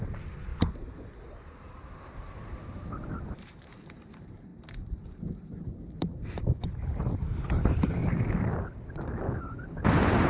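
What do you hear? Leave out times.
Wind rushing over the microphone of an electric bike's ride camera while the bike runs on its hub motor along pavement.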